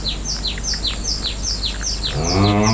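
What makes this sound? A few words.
cow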